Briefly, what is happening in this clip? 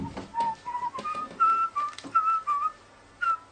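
A whistled tune of short, clear notes stepping up and down in pitch.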